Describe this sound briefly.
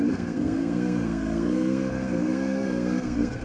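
Dirt bike engine running under constantly changing throttle.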